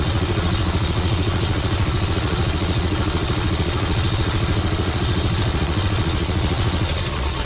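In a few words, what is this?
tractor engine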